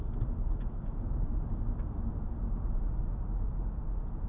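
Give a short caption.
A car driving at freeway speed: a steady low rumble of road and engine noise.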